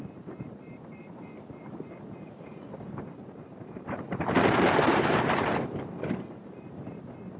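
Airflow rushing over the microphone of a hang glider in flight, with a loud gust of wind noise from about four and a half to five and a half seconds in. Underneath, faint rapid, even beeping from the glider's variometer signals that it is climbing.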